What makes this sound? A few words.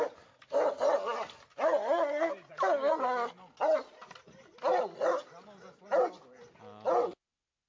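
dog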